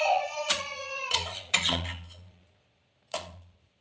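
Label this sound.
child crying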